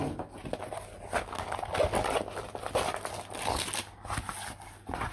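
Rolled diamond-painting canvas with its plastic cover film crinkling and crackling as it is unrolled and flattened by hand, in an irregular run of rustles and small crackles, loudest about two seconds in.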